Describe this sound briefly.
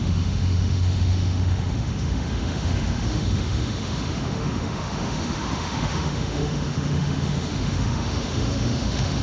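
Several cars and a truck drive slowly past one after another with their engines running at low speed.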